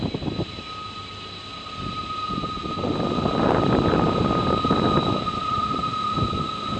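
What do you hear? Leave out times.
Steel train wheels squealing on a tight curve as an approaching CSX freight train nears.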